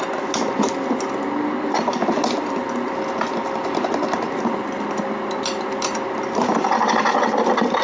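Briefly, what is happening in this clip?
Irregular light clicks and taps of small screws and frame parts being handled and fitted by hand while a quadcopter frame is assembled.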